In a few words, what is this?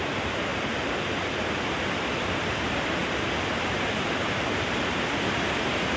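wind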